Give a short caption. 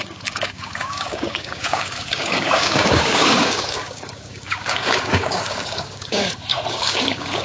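A person splashing into shallow river water over the side of a wooden rowboat.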